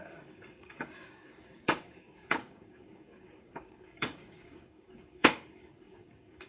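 A series of sharp, irregular knocks or taps, the loudest a little before five and a half seconds in, over a low steady hum.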